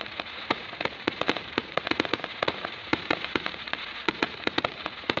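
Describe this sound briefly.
Fireworks display going off.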